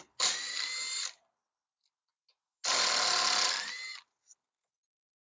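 Cordless electric ratchet running in two bursts of about a second each, some two seconds apart, spinning out a bolt at a rear brake caliper. A few light clicks come just before the first burst.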